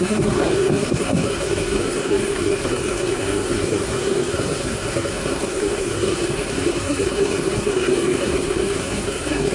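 Steady low hum with an even hiss, the background noise of an old home-video recording, with a few faint taps in the first second and a half.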